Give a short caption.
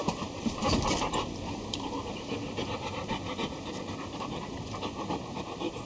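A 10-month-old Akita dog panting steadily while it mouths and play-bites a person's hand.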